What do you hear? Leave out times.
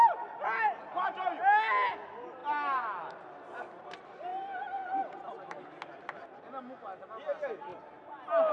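Several voices shouting and calling out in loud, sharply rising and falling cries.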